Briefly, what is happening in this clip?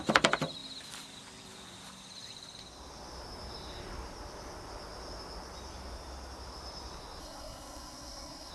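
A removable wooden stopper board knocks and clunks against the wooden cargo-bed frame as it is handled.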